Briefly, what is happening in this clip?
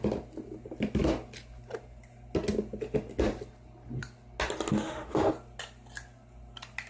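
Plastic craft pieces and small containers handled and set down on a hard tabletop: a string of irregular clicks and knocks.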